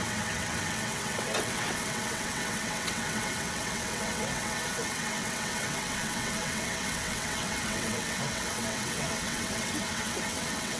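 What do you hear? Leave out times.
Steady hiss of compressed air flowing through a refill hose into an MDI air car's tank.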